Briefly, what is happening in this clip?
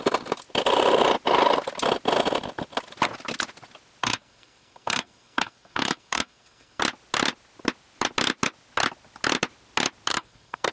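Japanese pull saw cutting dovetail pins against a magnetic saw guide.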